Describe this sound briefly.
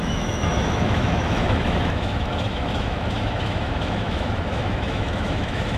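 Diesel-hauled train running into a tunnel, heard from an open carriage window: a loud, deep rumble.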